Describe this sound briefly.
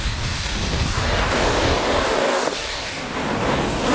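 A snowboard sliding and carving on groomed, packed snow, its scraping hiss swelling and fading a few times, with wind buffeting the helmet or body-mounted camera's microphone as it rides at speed.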